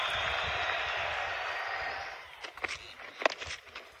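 Cricket ground ambience picked up by the field microphones: an even hiss of crowd and outdoor noise that dies away over the first couple of seconds, followed by a few faint clicks.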